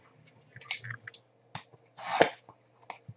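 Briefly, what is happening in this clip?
Hands handling and opening a small cardboard trading-card box: scattered light clicks and taps.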